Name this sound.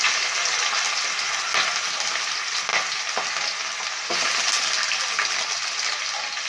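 frying onions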